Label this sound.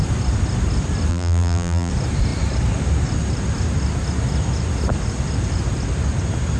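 insect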